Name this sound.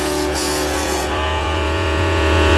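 disc sander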